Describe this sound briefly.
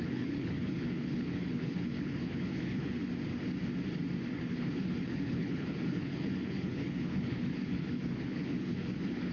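Steady cabin noise inside a Boeing 787-8 while it taxis. Its GEnx-1B engines are at low taxi thrust, heard as an even low hum with a faint hiss above it that holds unchanged throughout.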